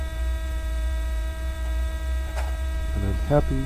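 Steady electrical mains hum on the recording, a low hum with a ladder of fainter steady overtones above it, part of the stream's poor audio. A single spoken word comes in near the end.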